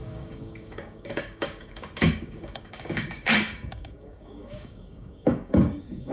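Tableware being handled at a meal: chopsticks and a sauce bottle clicking and knocking against a ceramic plate and a wooden table, with a short squirting hiss as sauce comes out of the bottle. The three loudest knocks come near the end, about half a second apart.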